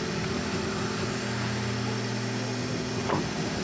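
Creality 3D printer running: a steady whir with low motor hums that switch on and off as the print head moves, and a short rising chirp about three seconds in.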